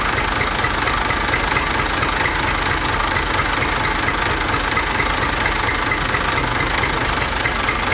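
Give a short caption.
An engine running.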